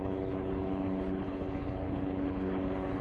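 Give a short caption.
Small turbine helicopter flying in and coming down to a low hover, with the rotor chop and a thin high turbine whine.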